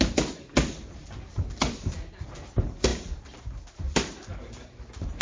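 Boxing punches landing on focus mitts: sharp smacks in quick, irregular combinations, about ten over the stretch, some coming in fast pairs.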